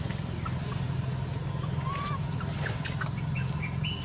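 Steady low rumble with a few short, high-pitched peeps and chirps scattered through it.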